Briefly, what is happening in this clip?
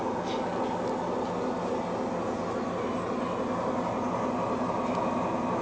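Steady machinery drone in a submarine's diesel engine room: a continuous hum holding the same pitch throughout, like diesel engines running. A few sharp clicks and brief faint voices sound over it.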